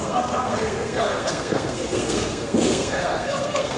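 Voices shouting from ringside in a hall, over the boxers' footsteps shuffling on the ring canvas, with one sharp thump about three seconds in.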